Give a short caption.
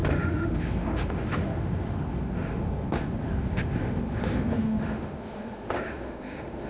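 Sharp knocks and slaps from burpee pull-ups on an outdoor steel pull-up bar: hands striking the bar and the body landing on the pavement. Three distinct hits stand out.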